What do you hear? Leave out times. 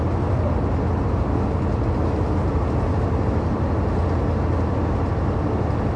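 Steady low drone of a truck's engine with tyre and road noise, heard from inside the cab while cruising at highway speed.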